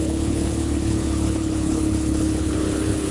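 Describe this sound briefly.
Quad bike (ATV) engines running at a steady pitch.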